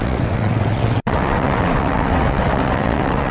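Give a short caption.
Steady rushing outdoor noise of the flooded Ebro river blended with city road traffic.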